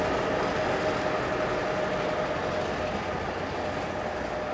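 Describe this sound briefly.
Diesel-hauled train passing slowly at close range, led by an MLW MX627 locomotive.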